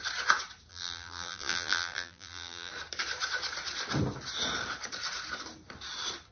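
A plastic stick stirring acrylic paint and Owatrol medium in a paper cup, scraping against the cup's sides and bottom in repeated strokes.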